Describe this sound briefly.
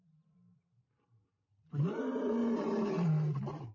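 Male lion roaring: three long, deep moaning roars, each falling in pitch.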